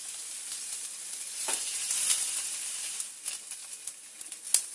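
Halved tomatoes sizzling on the hot ribbed plate of an electric sandwich-toaster grill as they are laid down one by one. A steady hiss fades after about three seconds, with a few short taps as pieces land on the plate.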